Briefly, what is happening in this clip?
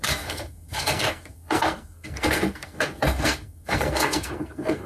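Irregular clicks, knocks and rustles of small objects being handled and moved about.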